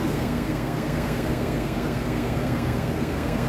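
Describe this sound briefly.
Steady hiss of room background noise, with no distinct sound events.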